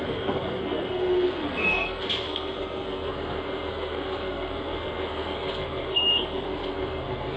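Orion VII Next Generation transit bus with a Cummins ISL six-cylinder diesel and Allison B400R automatic transmission running, a steady engine and drivetrain drone. A falling pitch glide comes about one and a half seconds in, and two short high squeaks come about 2 and 6 seconds in.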